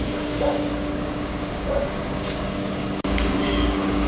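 A vehicle engine idling close by: a steady hum with a low, even throb. A brief dropout cuts it a little past three seconds in.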